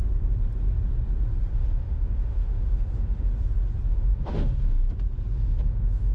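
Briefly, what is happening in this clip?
Car driving, heard as a steady low rumble of engine and road noise.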